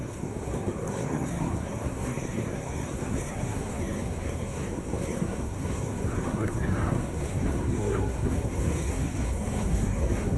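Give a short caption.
Wind buffeting the microphone over the rush of sea water breaking along the hull of a moving boat, a steady noise that grows gradually louder.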